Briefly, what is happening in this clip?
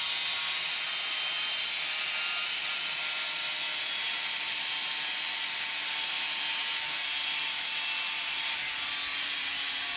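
Electric angle grinder grinding sheet steel, running steadily under load and throwing sparks.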